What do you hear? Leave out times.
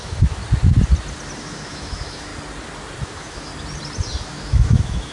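Small birds chirping and twittering faintly in the background over quiet outdoor ambience.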